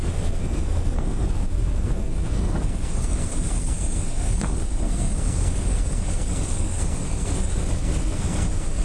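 Steady, loud rumble of a truck at highway speed heard from inside its cab: engine, tyre and wind noise blended together.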